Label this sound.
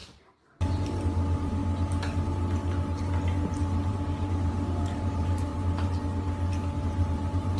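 dog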